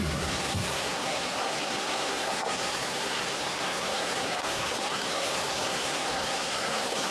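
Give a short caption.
Running water, a steady splashing flow.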